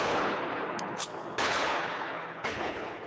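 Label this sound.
pistol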